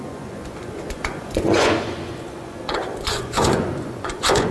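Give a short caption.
Light clicks and taps of metal marking tools and sheet metal being handled on a workbench.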